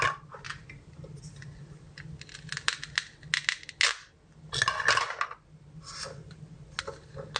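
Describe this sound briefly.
Plastic toy play food knocking and clattering in a plastic bowl as the pieces are handled, with scraping rips as hook-and-loop (velcro) halves are pulled apart. The clicks and knocks come in irregular clusters.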